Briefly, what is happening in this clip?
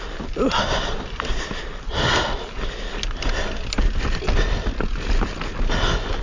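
Mountain bike riding over rough trail: tyres rattling over stones and roots.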